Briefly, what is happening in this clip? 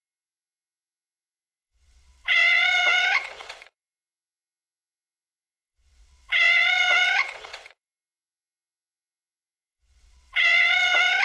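A cat's meow.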